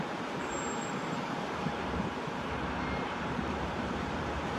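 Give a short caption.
Brødrene Aa 42 m carbon-fibre catamaran ferry's engines and KaMeWa waterjets running steadily while it manoeuvres at the berth, a constant low hum under the noise of water churning at the stern.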